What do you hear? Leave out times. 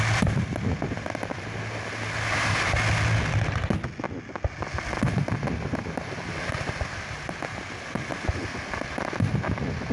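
Fireworks display: aerial shells bursting in many sharp bangs at irregular intervals, over a continuous rush of noise from the burning effects.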